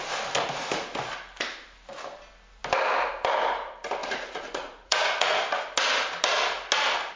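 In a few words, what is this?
mallet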